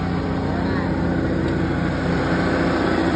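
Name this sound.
tractor engine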